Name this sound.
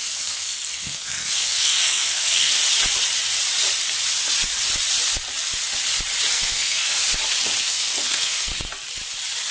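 frying food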